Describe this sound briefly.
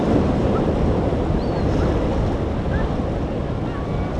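Choppy sea water and breaking waves, with wind gusting across the microphone.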